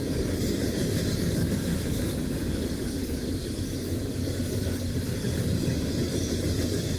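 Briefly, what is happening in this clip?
Empty CSX coal hopper cars of a freight train rolling past close by: a steady noise of steel wheels running on the rails.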